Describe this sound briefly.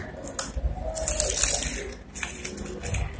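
Paper crinkling and crackling in the hands as green string is pulled through a small paper strawberry, in irregular rustles and sharp crackles.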